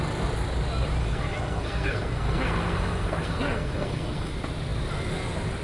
Sec., Jiangning Rd., Banqiao Dist., New Taipei City - Walking through the traditional market
Walking through the traditional market, Cries of street vendors, A large of motorcycles and people are moving in the same street
Banqiao District, New Taipei City, Taiwan, 29 July 2015, ~18:00